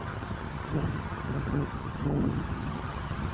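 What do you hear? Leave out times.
Wind buffeting the camera microphone in irregular gusts over a steady background hiss.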